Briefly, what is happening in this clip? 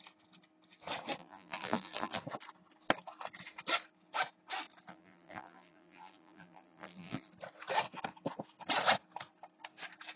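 Irregular clicks, scrapes and rustles of a plastic CD carry case and discs being handled, over a faint steady low hum.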